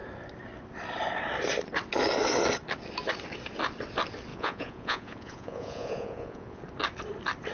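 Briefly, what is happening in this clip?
Close-miked mukbang eating sounds.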